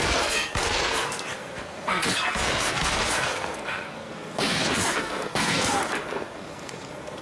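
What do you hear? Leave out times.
Gunfire.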